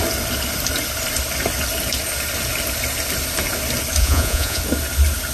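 Food deep-frying in hot oil: a faint, steady sizzling hiss with a few small pops.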